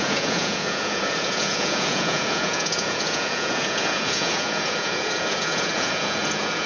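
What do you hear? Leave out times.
Union Pacific coal hopper cars rolling past at a steady speed: continuous wheel-on-rail noise and clatter with no breaks or standout events.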